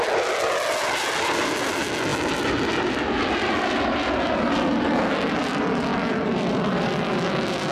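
Eurofighter Typhoon FGR4's twin turbofan jet engines, loud and continuous, with a sweeping, swirling tone running through the noise as the jet passes and pulls up into a climb. The low rumble grows heavier from about three and a half seconds in.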